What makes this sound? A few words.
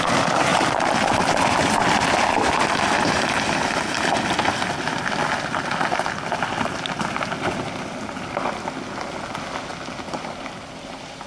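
tyres on gravel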